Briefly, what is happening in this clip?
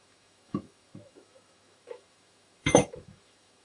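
Metal gearbox parts of a Honda MT5 knocking and clicking against each other and the crankcase as they are fitted by hand: a handful of separate knocks.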